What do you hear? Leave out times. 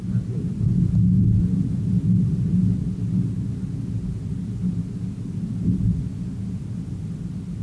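Low rumble of a car driving on the road, heard from inside the cabin.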